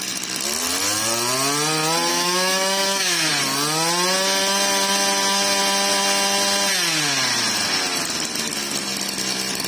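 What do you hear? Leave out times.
Small 25cc two-stroke brush cutter engine idling.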